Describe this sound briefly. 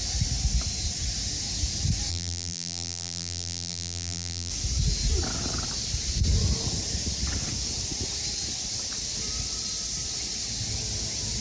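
Grant's zebra blowing short 'brrr' snorts, several times with long gaps between them.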